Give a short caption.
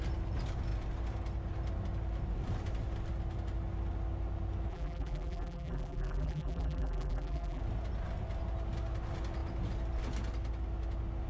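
Volvo B7TL double-decker bus's six-cylinder diesel running loud at a steady cruise, heard from the driver's cab: a heavy low rumble with a constant hum and scattered interior rattles.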